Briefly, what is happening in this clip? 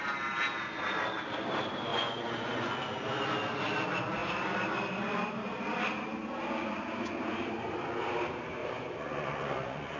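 Fairchild A-10 Thunderbolt II's twin turbofans whining as the jet flies overhead.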